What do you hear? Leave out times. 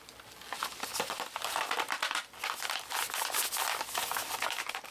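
Packaging being handled and crinkled, a dense, continuous run of small crackles and clicks.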